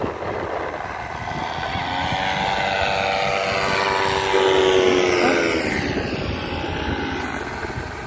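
Powered paraglider's (paramotor's) engine and propeller droning as it flies past close by. It grows louder to about the middle, drops in pitch as it passes, then fades.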